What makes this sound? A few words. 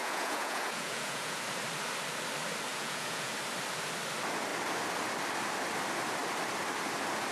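stream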